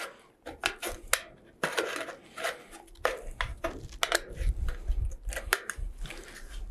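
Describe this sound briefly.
Hand tin snips taking small bites along the cut edge of a sheet-metal roofing panel, trimming off a burr: a run of irregular sharp snips and clicks, with the sheet scraping and rubbing as it is handled.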